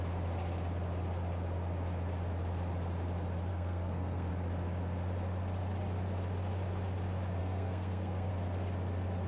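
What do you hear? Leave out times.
Tractor engine running steadily under load, driving an old Bearcat flail chopper through a stand of green hay. A loud, even low drone, with the rush of the chopper's rotor and blower over it.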